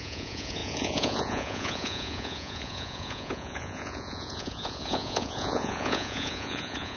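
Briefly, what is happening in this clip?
ARRMA Mojave 4S electric RC desert truck driving and drifting on loose dirt: motor and tyres scrabbling on the ground, getting louder and softer several times as the truck comes near and goes away.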